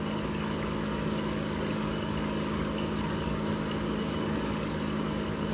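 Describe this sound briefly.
Aquarium filter pump running with a steady low hum and the trickle of moving water.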